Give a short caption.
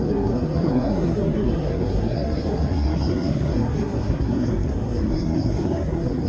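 Insects calling in a steady, rapidly pulsing high trill over a louder low rumble, with a few faint ticks.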